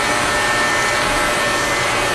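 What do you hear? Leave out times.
Electric dog-grooming clippers running with a steady buzzing hum as they are worked through a dog's coat.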